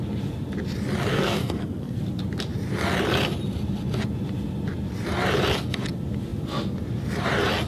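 A knife blade drawn along a straightedge, scoring into cardboard: four separate scrapes about two seconds apart as the cut is deepened pass by pass along the same groove rather than made in one go.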